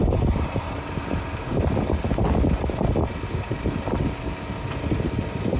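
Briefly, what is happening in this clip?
Wind buffeting the microphone.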